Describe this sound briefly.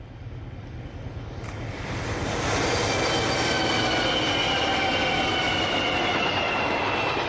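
Diesel locomotives hauling a long container freight train, getting louder as they approach.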